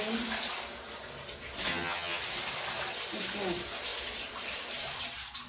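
Bathtub faucet running hard into the tub, a steady rushing of water that stops abruptly near the end.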